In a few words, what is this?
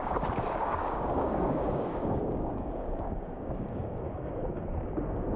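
ocean waves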